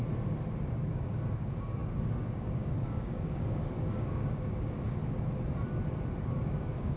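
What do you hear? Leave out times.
Steady low rumble of engine and airflow noise inside the cabin of an Airbus A350-900 on final approach, its Rolls-Royce Trent XWB engines at approach power.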